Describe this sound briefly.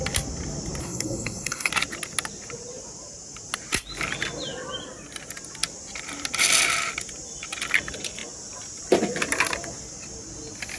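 Sharp clicks and light taps from handling a small die-cast toy ambulance and working its little doors.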